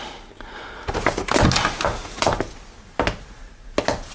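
A cluster of knocks and scuffs, then a man's shoe footsteps on a hard floor, about one step a second.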